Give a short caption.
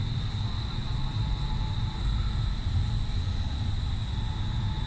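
Indoor skydiving vertical wind tunnel running: a steady, loud low rushing roar of the airflow and fans, with a steady high-pitched tone over it.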